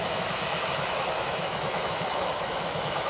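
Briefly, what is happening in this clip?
Passing electric regional train with double-deck coaches: a steady rush of wheel-and-rail rolling noise.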